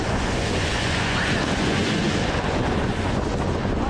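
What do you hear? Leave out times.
Steady wind buffeting the microphone on a speedboat running fast over the sea, mixed with the rush of the boat's wake and spray along the hull.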